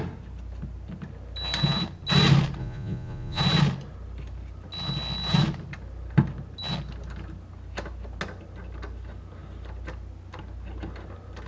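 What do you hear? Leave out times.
A cordless DeWalt 20V Max impact driver run in about four short bursts, driving home the screws that hold a washing machine's shift actuator, its motor giving a steady high whine each time. Several sharp clicks fall between the bursts.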